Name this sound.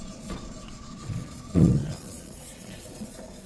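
spray can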